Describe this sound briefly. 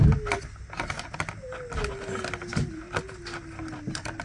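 Irregular light clicks and taps from hands handling a small acrylic diamond-painted lamp while it is switched on.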